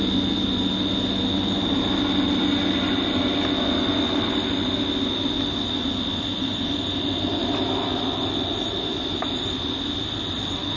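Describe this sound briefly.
Helicopter droning steadily overhead and slowly fading, heard together with a constant thin high-pitched whine.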